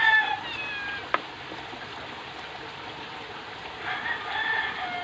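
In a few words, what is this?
rooster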